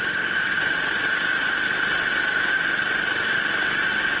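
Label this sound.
go-kart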